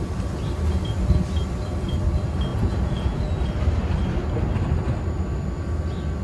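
South Shore Line electric commuter train standing at the platform, its onboard equipment giving a steady low rumble and hum. A run of short, evenly spaced high chirps comes about half a second in and stops a couple of seconds later.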